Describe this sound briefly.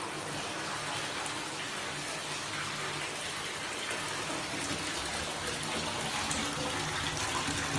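Bathtub faucet running, water pouring from the spout into a full tub with a steady rushing splash.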